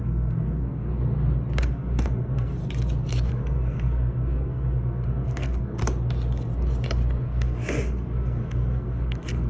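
Tarot cards being handled and flipped one at a time: scattered light clicks and snaps of card stock at irregular intervals, over a steady low hum.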